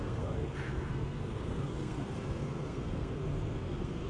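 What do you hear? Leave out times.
Steady road noise from riding a motorbike through wet city traffic: the bike's engine running, with wind and tyre noise on the wet road and the surrounding motorbikes.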